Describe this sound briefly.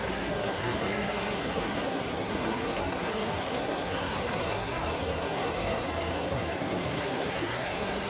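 Loaded autorack freight cars of a passing train rolling by close at hand: a steady, loud noise of steel wheels running on the rails.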